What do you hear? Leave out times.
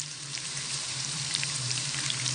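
Sliced onions sizzling and crackling in hot oil in a pan, stirred now and then with a silicone spatula, as they shallow-fry until lightly cooked. A steady low hum runs underneath the crackle.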